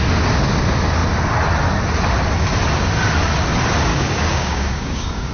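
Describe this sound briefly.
ICE high-speed electric train passing at speed close by, a loud rushing roar of wheels on rail and air with a heavy low rumble. The roar eases after the train has gone.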